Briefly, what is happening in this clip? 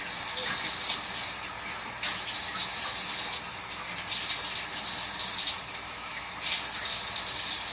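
Bathroom sink tap running into the basin while someone washes their face: hands catch water from the stream and splash it onto the face.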